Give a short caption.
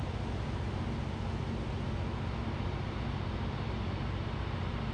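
Passenger train's diesel locomotive running steadily at a standstill, a deep, even engine hum with no change in pitch.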